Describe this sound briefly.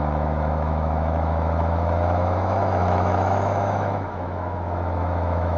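A tractor's diesel engine running, heard from inside the cab, its revs slowly rising and falling.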